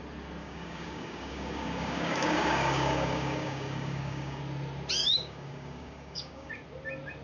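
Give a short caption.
Domestic canary calling.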